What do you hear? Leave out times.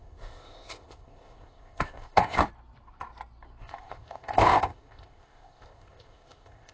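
Fork and spoon clinking and scraping on a steel serving tray and sauce bowl while eating, with scattered short knocks.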